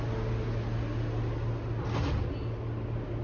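R160B subway car side doors sliding shut and meeting with a single knock about two seconds in, over the car's steady low hum.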